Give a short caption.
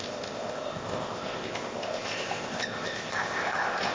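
Badminton arena ambience: a steady crowd murmur, broken by a few sharp clicks of play on court.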